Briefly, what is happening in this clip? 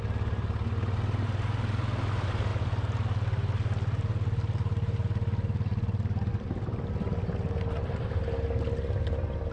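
Snorkeled ATV engine running steadily at low revs while wading through deep water, with water swishing around the machine.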